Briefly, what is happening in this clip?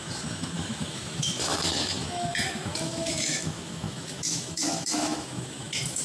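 Wire skimmer clinking and scraping against an iron kadai and a steel bowl as fried vadas are lifted out of hot oil: sharp, irregular metal clinks.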